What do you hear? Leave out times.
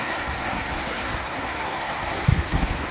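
A 2006 Chrysler 300's 3.5-litre V6 idling steadily, heard close up with the hood open.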